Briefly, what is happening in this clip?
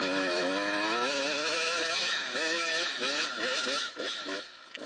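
KTM off-road motorcycle engine running at a low idle.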